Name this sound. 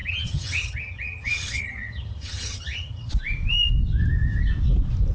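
grooming brush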